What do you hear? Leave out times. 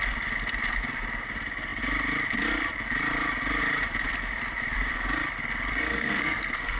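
A vehicle driving along, its engine running and its pitch rising and falling with the throttle, over steady road noise. Sharp clattering knocks come now and then.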